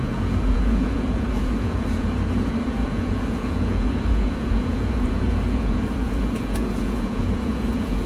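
Steady low rumble of commercial kitchen equipment running, with a faint high hum above it.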